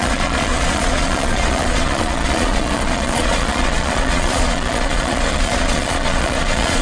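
Trial truck's diesel engine running at steady low revs as the truck crawls slowly down a steep muddy slope.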